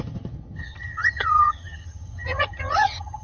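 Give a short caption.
Rose-ringed (Indian ringneck) parakeets calling.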